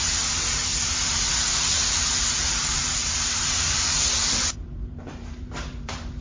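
Gravity-feed paint spray gun hissing steadily as it lays a coat of high-build primer on a bumper, then cutting off suddenly about four seconds in. A few faint knocks follow.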